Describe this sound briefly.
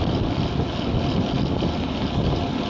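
Wind buffeting the microphone of a bike-mounted action camera, with road and tyre noise, as a road bicycle rides at about 35–48 km/h in a race group.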